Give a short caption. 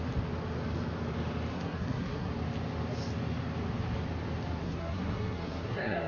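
Steady low outdoor rumble of engines and city background noise, with no distinct events.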